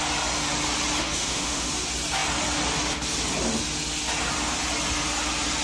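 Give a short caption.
Carpet steam-cleaning (hot water extraction) wand spraying and vacuuming water out of the carpet.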